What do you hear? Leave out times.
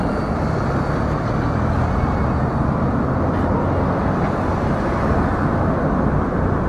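Single-deck diesel bus pulling away and accelerating past.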